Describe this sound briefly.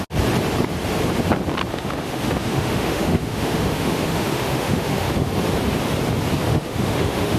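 Steady rushing roar of Upper Yosemite Fall plunging over the rim, mixed with wind buffeting the microphone.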